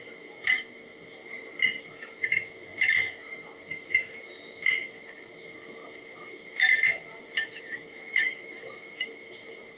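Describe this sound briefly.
A fork clinking and scraping on a dinner plate while spaghetti is eaten.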